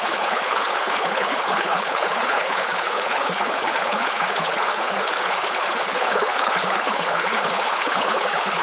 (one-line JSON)
{"title": "Polenz valley, near Hohnstein, Deutschland - river Polenz water flow", "date": "2018-09-20 11:35:00", "description": "Polenztal, river Polenz in its deep valley, sound of water flowing and gurgling\n(Sony PCM D50)", "latitude": "50.97", "longitude": "14.10", "altitude": "188", "timezone": "GMT+1"}